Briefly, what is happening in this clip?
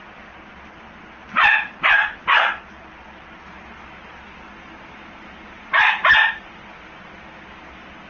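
A dog barking in short, sharp barks, about nine in all: single barks and quick runs of two or three.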